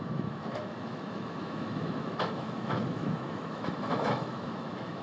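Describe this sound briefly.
Hydraulic excavator running steadily as it shifts rip-rap boulders.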